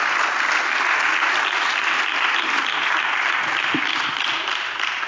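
Church congregation applauding, a dense run of many hands clapping that dies away near the end.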